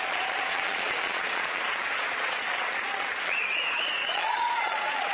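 Audience applauding steadily, with a few shouts and whoops breaking through from about three seconds in.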